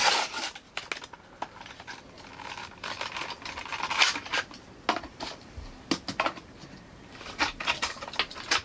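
Toy-car packaging being handled and opened: clear plastic window box and cardboard crinkling, rustling and clicking, in irregular bursts with many sharp clicks.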